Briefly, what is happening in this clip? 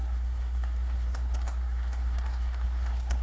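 A stylus tapping and scraping on a tablet screen during handwriting, making a scatter of light, irregular clicks. Under them runs a steady low electrical hum.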